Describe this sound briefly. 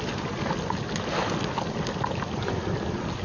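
Wood campfire crackling with scattered small pops and a few sharper cracks, under a pot of stew on the boil.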